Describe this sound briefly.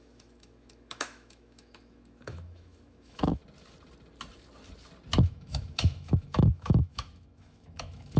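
Stirring and tossing chopped vegetables and ground meat in a large stainless steel pan with a spatula.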